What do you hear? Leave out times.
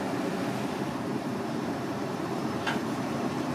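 Steady kitchen background noise.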